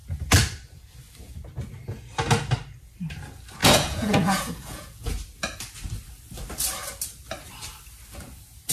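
Metal spatula tapping and scraping on a hot flat tawa as a flatbread is laid on it and moved about, with light sizzling from the pan.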